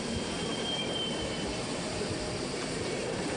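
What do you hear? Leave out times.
A Siemens ES64U4 electric locomotive pulling out past.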